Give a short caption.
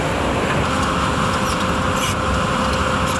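Heavy diesel trucks and earthmoving machinery running, heard in several short clips.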